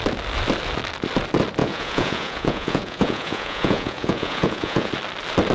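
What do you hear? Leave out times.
China Red 'Bulldozer' 115-shot fireworks cake firing.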